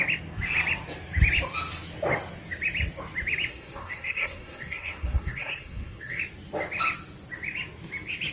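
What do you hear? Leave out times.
Duckling peeping.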